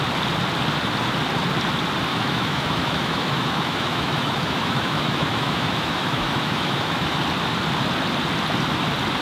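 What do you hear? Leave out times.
Steady rush of a shallow stream sliding down bare rock slabs as a small cascade, an even hiss of running water.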